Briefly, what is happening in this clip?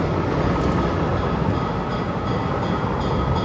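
MBTA commuter rail train arriving and braking to a stop, with several high steady squealing tones from its brakes and wheels over the rumble of the coaches.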